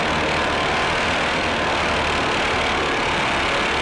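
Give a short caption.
Onboard sound of an Art-Tech Coota RC model plane in flight.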